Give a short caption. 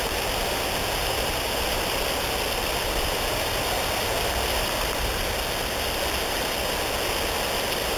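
Steady rushing background noise with no distinct events.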